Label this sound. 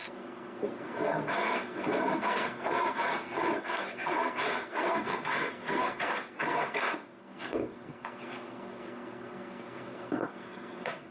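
power saw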